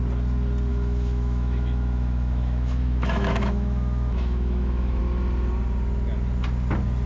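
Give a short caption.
Mini excavator's diesel engine running steadily under load as its bucket digs a trench, with several short scrapes and clanks from the bucket working the soil and gravel.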